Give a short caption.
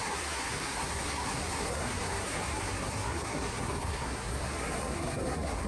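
Steady wash of gulf surf breaking on the beach, mixed with wind rumbling and buffeting on the microphone.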